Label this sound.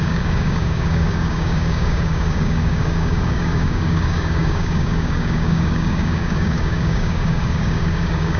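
aircraft engine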